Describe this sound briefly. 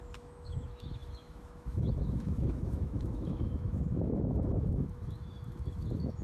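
Small birds chirping and singing throughout.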